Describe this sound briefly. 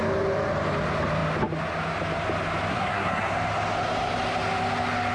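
A steady engine or motor running.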